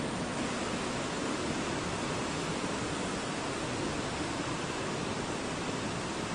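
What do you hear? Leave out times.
Shallow river water rushing steadily over rocks, with a few faint clicks.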